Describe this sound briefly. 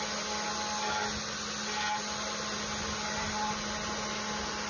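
CNC router spindle with a small end mill cutting wood while carving a 3D relief: a steady motor hum under a loud, even cutting hiss, with faint higher tones that come and go as the bit moves through the cut.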